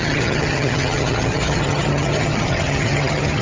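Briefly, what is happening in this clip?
Diesel engine of a Massey Ferguson tractor running steadily as the tractor drives through deep floodwater.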